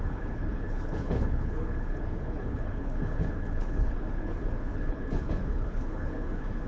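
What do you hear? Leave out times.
Steady running noise of a 117 series electric train, heard from the front of the train: wheels on rail with scattered light clicks and a faint steady high tone.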